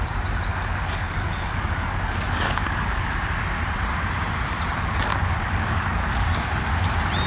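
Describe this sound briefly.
Steady high-pitched chorus of insects over a yard in summer.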